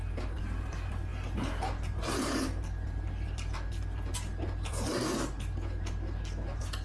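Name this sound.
eating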